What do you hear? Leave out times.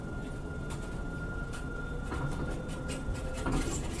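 Airport Skytrain people mover running along its elevated guideway, heard from inside the front car: a steady running rumble with frequent ticks and knocks.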